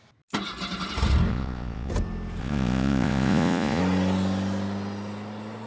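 A well-drilling rig's engine revs up and holds a steady higher speed under a loud rush of gushing water. The sound starts suddenly about half a second in and fades toward the end.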